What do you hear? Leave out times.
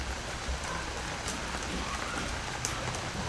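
Knife cutting duck gizzards on a wooden chopping board: short, irregular taps and clicks as the blade meets the board, over a steady background hiss.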